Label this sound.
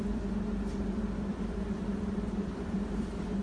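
spray gun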